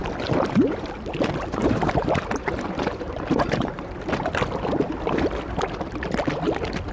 waves of Nida, water on breaker #2
waves of Nida water sounds